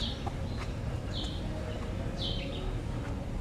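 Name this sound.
bird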